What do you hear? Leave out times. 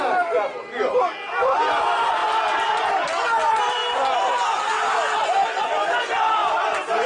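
Many voices of football players and sideline spectators shouting and calling over one another during an amateur match.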